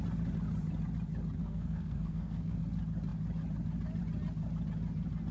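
Motorboat engine running at a steady speed, a low even drone. The sound drops out for a moment just after the start.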